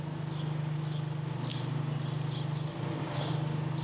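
Straight-piped Ferrari Enzo's V12 exhaust running at low speed as the car rolls along, a steady low note with a fast pulse.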